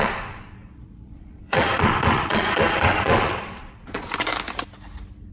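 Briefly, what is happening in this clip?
Sharp knocks of a filled moka pot being tapped on the kitchen counter to settle the ground coffee.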